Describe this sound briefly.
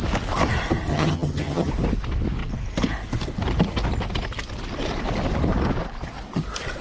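Irregular knocks and scuffs on a plastic sit-on-top kayak, over a steady low rumble of wind buffeting the microphone.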